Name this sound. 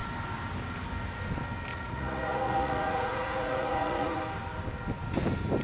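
train horn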